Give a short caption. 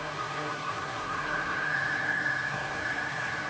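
Eurocopter AS350 B2's Turbomeca Arriel turboshaft engine whining, heard from inside the cabin, its pitch rising slowly and steadily as the engine and rotor are brought up toward flying rpm after start-up.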